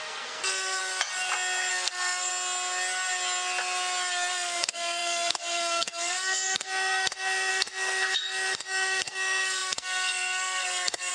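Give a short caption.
A cordless driver runs in bursts, driving screws through brass hinges into pine.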